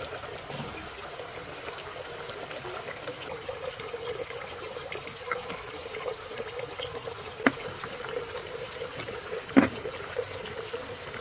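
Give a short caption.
Water splashing and trickling as plastic basins are rinsed, with scattered single knocks.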